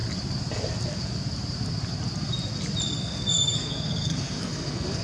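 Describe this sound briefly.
Forest ambience: a steady low rumble under a constant high-pitched drone.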